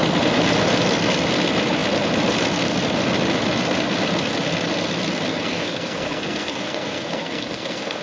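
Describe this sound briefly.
Eschlböck Biber 84 truck-mounted wood chipper running under load, chipping brush fed in by its crane.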